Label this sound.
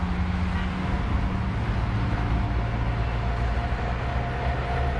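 passenger train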